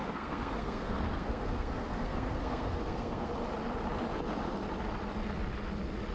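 Schwalbe Ice Spiker Pro studded bicycle tyres rolling steadily over packed snow, giving a continuous rushing noise with a faint hum, mixed with wind on the microphone.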